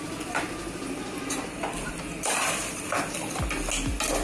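Steel spoon stirring in an aluminium pressure cooker, scraping and knocking against the pot now and then; the loudest knock comes about two seconds in, with more in quick succession near the end.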